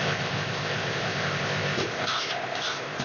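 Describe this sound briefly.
Craftsman 12-inch radial arm saw running at speed with a steady whirring hum.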